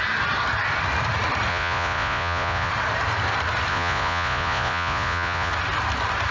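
Model train of coaches running past on the track: a steady rumble and hiss of wheels on rail, loudest at the start and easing slightly as it moves away.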